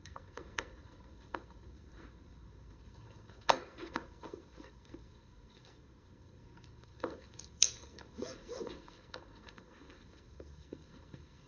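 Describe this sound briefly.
Stretcher strap buckles snapping shut: about five sharp, loud clicks spread out, with smaller ticks and the rustle and scrape of webbing straps being handled and pulled through between them.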